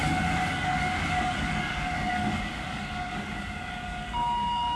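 Rail Polonia Dragon electric locomotive rolling past and moving away, its wheels rumbling on the rails and fading. Near the end a station announcement chime starts, two ringing notes, the second lower than the first.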